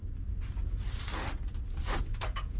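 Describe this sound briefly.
Rag wiping and scrubbing grime off the sheet-metal surface of a fan coil unit.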